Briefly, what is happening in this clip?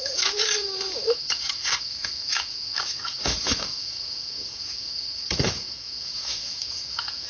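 Insects chirring steadily in two high, unbroken bands.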